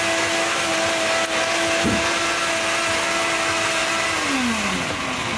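A motor running with a steady hum over a constant noisy whir; about four seconds in its pitch slides down.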